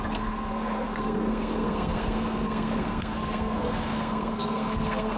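Honda 150 outboard motor idling steadily with an even hum, with wind on the microphone.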